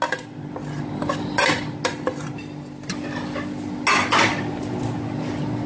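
A utensil knocking and scraping against bowls as chopped onion and green chilli are scraped out of a chopper bowl: a few sharp knocks, the loudest a little under two seconds in, and a longer scrape about four seconds in.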